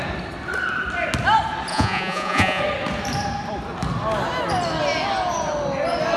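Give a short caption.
Basketball bouncing on a hardwood gym floor during play, with scattered sharp thuds, under a steady mix of shouting voices from players and spectators.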